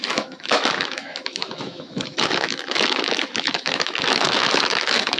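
Thin plastic bag of a Happy Meal toy crinkling and crackling as it is handled and worked open: scattered clicks at first, then dense steady crinkling from about two and a half seconds in.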